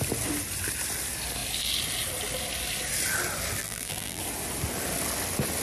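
Power-washer wand spraying water onto a car's body panels and window: a steady hiss of spray, with a sharp click near the end.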